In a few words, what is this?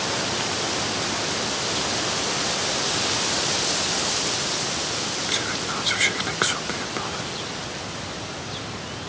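noise swell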